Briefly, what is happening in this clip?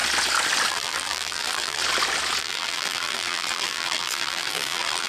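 Whole chicken deep-frying in a wok of hot oil.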